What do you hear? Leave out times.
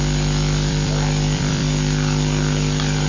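Steady electrical hum of a webcam's audio feed, several constant tones over a steady hiss.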